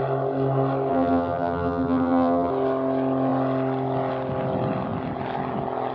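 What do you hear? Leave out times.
Light twin-engine propeller plane at takeoff power on its takeoff roll, its two engines droning with a slow pulsing beat between them.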